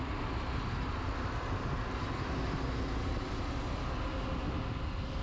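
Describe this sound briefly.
Small-displacement motorcycle being ridden at a steady pace, its engine running steadily under heavy wind noise on the microphone.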